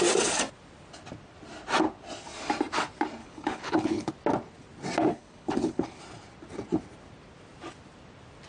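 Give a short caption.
Wooden boxes and wood blanks being slid, set down and knocked about.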